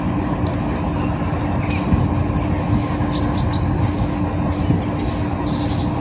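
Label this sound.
train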